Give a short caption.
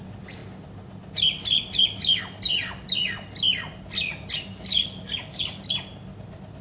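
Common myna calling: a single short call.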